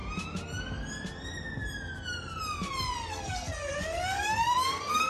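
Ambulance response car's siren on a slow wail: the pitch rises for about two seconds, falls for about two and a half, then rises again, growing louder toward the end.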